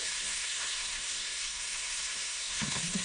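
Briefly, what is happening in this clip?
Food sizzling in a metal pot over a wood fire while a metal spoon stirs and scrapes the pot.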